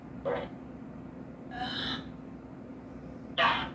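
Spirit box sweeping radio stations: three short bursts of static and garbled radio sound, about half a second, two seconds and three and a half seconds in, over a faint steady hum.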